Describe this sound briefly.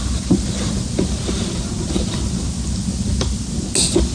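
A few short light clicks and knocks from handling the jeans at the sewing machine.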